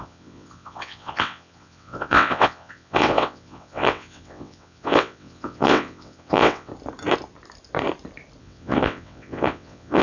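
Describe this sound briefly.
Close-up crunching bites and chewing of a crisp white meringue-like dessert.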